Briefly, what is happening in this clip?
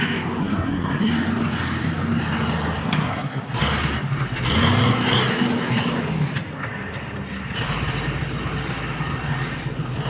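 Motorcycle engine running while riding over a bumpy dirt track.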